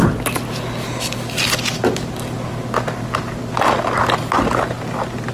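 A plastic iced-coffee cup and drinking straw being handled: scattered crinkles and small clicks as the straw is worked into the cup's lid and the cup is picked up.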